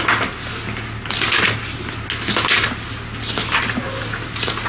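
Paper rustling and book pages being handled, in about five short bursts roughly a second apart, over a steady low electrical hum.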